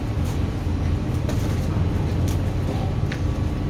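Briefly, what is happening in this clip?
A steady low mechanical rumble, with a few faint scattered ticks over it.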